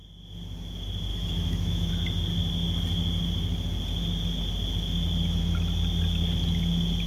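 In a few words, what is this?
machine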